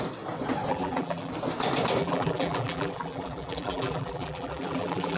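Racing pigeons cooing. Several sharp claps of flapping wings come through, loudest about two seconds in.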